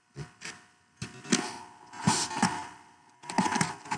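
Computer keyboard keys clicking as code is typed, in several short bursts of keystrokes with pauses between them.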